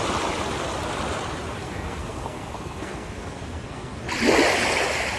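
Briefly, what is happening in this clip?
Small waves lapping on a sandy shore in calm water.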